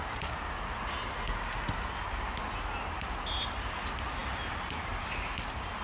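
Walking footsteps, a sharp tap about every two-thirds of a second, over a steady low rumble.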